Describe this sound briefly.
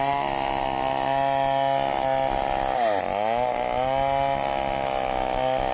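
Two-stroke chainsaw running at full throttle while ripping a log lengthwise along the grain.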